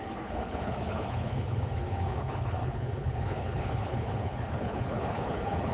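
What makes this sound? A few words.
train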